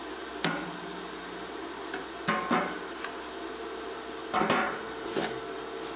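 Chipping hammer knocking slag off fresh stick welds on a steel tube frame: about eight sharp metal-on-steel strikes with brief ringing, irregularly spaced, several in quick pairs.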